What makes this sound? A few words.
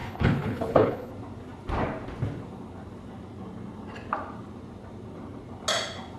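espresso machine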